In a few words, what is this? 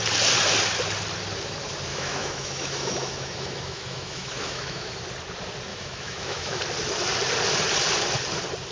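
waves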